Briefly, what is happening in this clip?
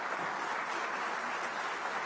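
An audience applauding.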